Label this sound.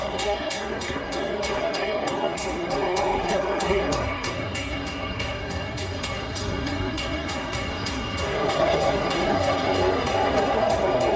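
train horn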